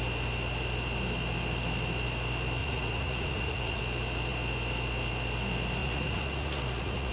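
Steady low hum with a thin, high, steady whine over it: the background noise of a home recording, with nothing else happening.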